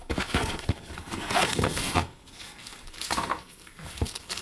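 Cardboard box and plastic-bagged parts rustling and scraping as a hand rummages in the box, in several irregular bursts with a couple of knocks.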